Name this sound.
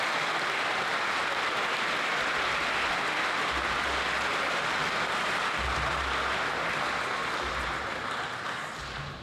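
applause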